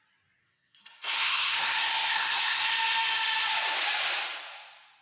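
An electric power drill runs for about three seconds. It starts sharply about a second in and fades out gradually near the end.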